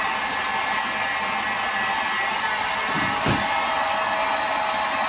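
Handheld electric heat gun running steadily, a fan rush with a faint steady whine, as it shrinks glue-lined heat-shrink tubing down over a cable jacket. A light tap about three seconds in.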